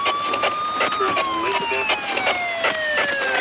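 Police car siren on a slow wail, its pitch climbing until about a second in and then falling slowly, heard from inside the patrol car during a pursuit over engine and road noise.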